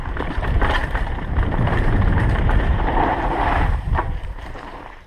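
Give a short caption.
Mountain bike riding down a dirt trail: wind rush on a chest-mounted camera microphone, tyres rumbling over the ground and the bike rattling on bumps.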